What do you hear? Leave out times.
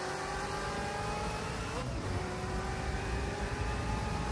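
A high-horsepower V8 car accelerating flat out through the gears.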